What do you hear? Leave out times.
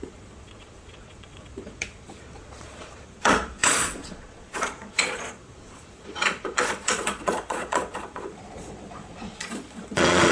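A milling machine's end mill cutting a slot in mild steel under flood coolant.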